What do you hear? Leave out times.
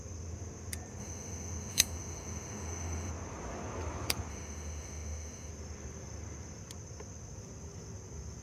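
Sharp snapping clicks of a Kizer Feist front-flipper folding knife and fidget gear being flicked open and shut: a few spaced clicks.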